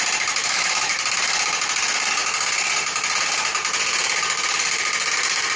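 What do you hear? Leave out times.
Electric wire-rope hoist running as it raises the motorcycle lift platform: a steady, fast, dense rattle that does not let up.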